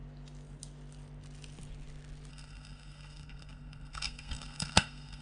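Clear protective plastic film being peeled off a PC case's tempered-glass side panel. Faint crackles at first, then a run of crackling and tearing from about four seconds in, with one sharp loud snap about five seconds in.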